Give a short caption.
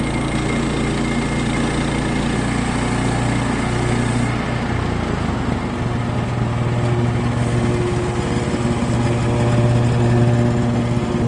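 Gas engine of a Woodland Mills HM122 portable bandsaw sawmill running steadily.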